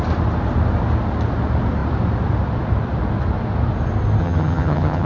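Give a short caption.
Steady low rumble under an even hiss, with no distinct events.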